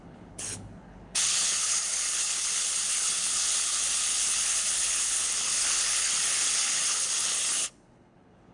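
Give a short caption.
A 0.2 mm dual-action, gravity-fed airbrush spraying paint.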